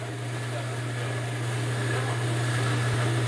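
A steady low machine hum fading in and growing louder, with a faint hiss above it.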